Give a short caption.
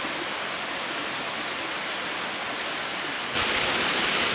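Rushing, splashing water of a rocky forest stream and its small waterfalls. The steady noise steps louder or softer at each change of clip.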